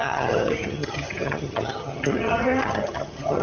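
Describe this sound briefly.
People talking indistinctly, with a few light knocks.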